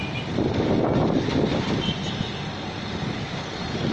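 Outdoor city ambience: a steady rumble of distant traffic with wind gusting on the microphone, strongest about a second in, and a few faint, short high chirps.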